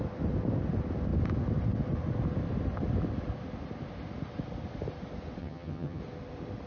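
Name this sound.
wind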